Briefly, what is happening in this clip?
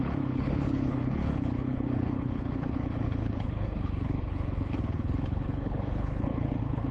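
Single-cylinder dual-sport motorcycle engine heard from on board while riding a gravel dirt road, its revs rising and falling as the rider works the throttle, with clatter from rocks under the tyres.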